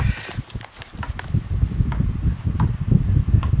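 Paper and a padded mailer envelope rustling and crinkling as a folded note is handled, with scattered small clicks over an uneven low rumble.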